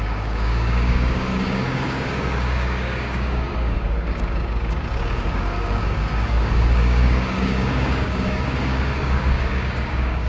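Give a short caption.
Truck engine running steadily with a low rumble.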